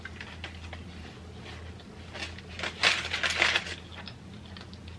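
Close-up chewing with small mouth clicks, then aluminium foil crinkling loudly for about a second as a foil-wrapped burger is put down on a plate.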